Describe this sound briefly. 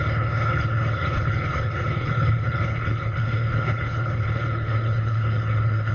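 Triumph Thunderbird Storm's 1700 cc parallel-twin engine running at a steady cruise, a constant low drone that holds an even speed without revving up or down.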